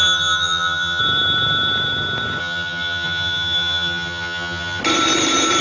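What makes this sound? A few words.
telephone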